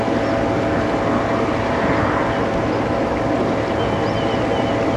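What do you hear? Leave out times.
Boat motor running steadily, a constant hum with a steady whine, under a noisy wash of wind and water.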